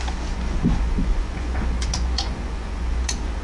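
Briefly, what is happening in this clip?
Scattered keystrokes and clicks on a computer keyboard, over a steady low hum.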